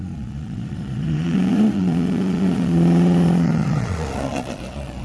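Lifted GMC Sierra pickup's engine revving as it accelerates away. The pitch climbs about one and a half seconds in, holds, then drops near four seconds.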